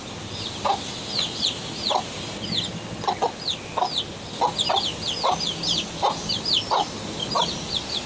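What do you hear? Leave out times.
Chickens clucking.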